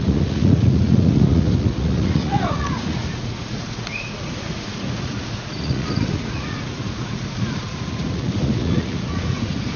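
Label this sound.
wind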